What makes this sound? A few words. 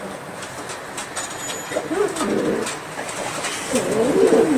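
pigeon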